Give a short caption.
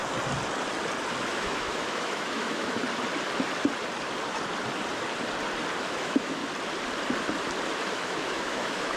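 Steady rushing of a river's flowing current, with a few brief knocks.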